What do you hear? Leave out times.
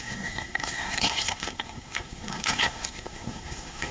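Scattered light clicks and knocks of small hard toy pieces being handled.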